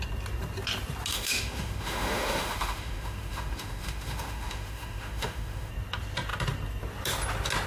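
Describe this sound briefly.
Scattered light clicks and taps of a screwdriver and metal fittings against the plastic drum of a 989 multi-purpose hand-pushed seed planter as a screw on its side is loosened.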